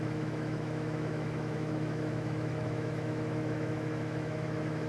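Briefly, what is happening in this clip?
Steady machine hum with several constant low tones over a light whir, unchanging throughout, like an electric fan or motor running.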